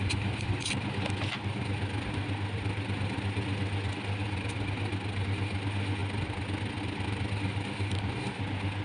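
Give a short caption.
Steady low hum.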